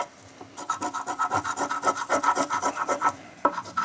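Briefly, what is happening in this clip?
A coin scraping the coating off a paper scratch-off lottery ticket.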